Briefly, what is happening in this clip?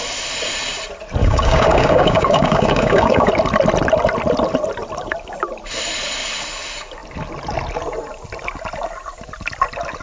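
Scuba regulator breathing heard underwater: a short hiss on each inhalation.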